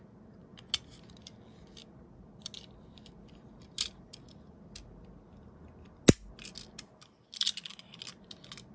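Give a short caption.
Light clicks and taps of a small die-cast toy fire van being handled in the fingers, its rear hatch flipped open and shut.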